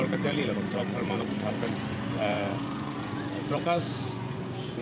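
Speech in short phrases, with a louder sharp sound about three and a half seconds in, over a steady low hum.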